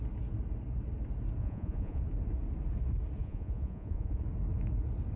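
A car on the move, heard from inside the cabin: a steady low rumble of road and engine noise.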